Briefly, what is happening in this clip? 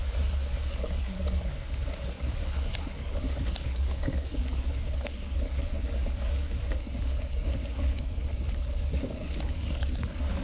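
Steady wind buffeting and rumble on an action camera's microphone while a mountain bike rides a muddy, rough forest trail, with scattered small knocks and rattles from the bike.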